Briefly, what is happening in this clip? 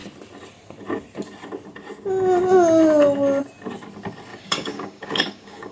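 Light metal clicks and clinks as the steel feed handles of a drill press are screwed into its hub, scattered through the whole stretch.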